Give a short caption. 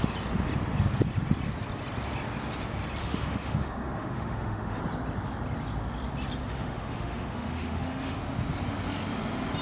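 Steady city traffic noise with scattered short, sharp calls from monk parakeets.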